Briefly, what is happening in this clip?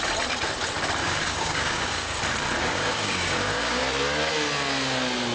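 Piaggio X9 250 scooter engine idling with an even exhaust beat.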